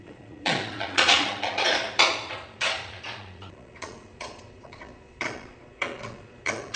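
Wrench working the hydraulic line fittings on a cab tilt hand pump: a string of irregular metal clicks and clinks, some louder knocks among them.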